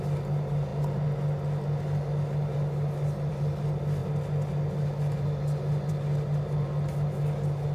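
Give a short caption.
Steady low machine hum with a light hiss, unchanging throughout, like a fan or appliance motor running in the room.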